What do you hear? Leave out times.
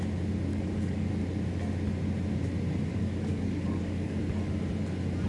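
A steady low drone, even in level throughout, with faint scattered knocks over it.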